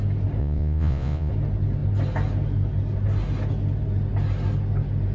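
A steady low hum, with a few faint handling rustles of a small metal gear puller and pinion.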